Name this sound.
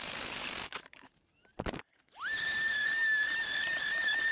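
sandpaper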